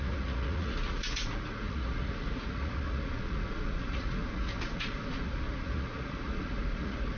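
Paper pages of an owner's manual being turned: a couple of short rustles about a second in and a few more around five seconds in, over a steady low hum.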